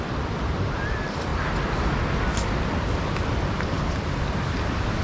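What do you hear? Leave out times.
Steady rushing wash of Lake Michigan waves heard from the wooded bluff, with a few faint footsteps on the dirt trail.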